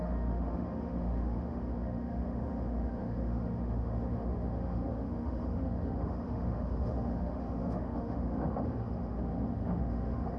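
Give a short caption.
Passenger train rolling along the track, heard from on board: a steady rumble of wheels on rail with humming tones.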